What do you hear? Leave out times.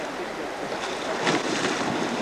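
Steady rush of river water.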